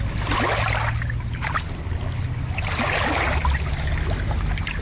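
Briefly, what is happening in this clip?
Small waves of the Aegean Sea washing onto the shore.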